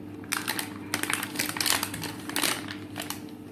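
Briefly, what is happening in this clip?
Butter paper crinkling and rustling in several short spells as hands pull it back and smooth it flat around a block of set chocolate fudge.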